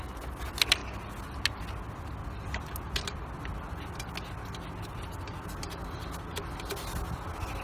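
Scattered light metallic clicks and taps of hand tools as a bracket bolt is fitted, at irregular moments over a steady low hum.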